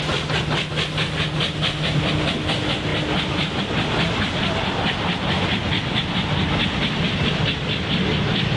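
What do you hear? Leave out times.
Two R class Hudson steam locomotives, R711 and R761, working hard past the line at speed with a fast, even beat of exhaust.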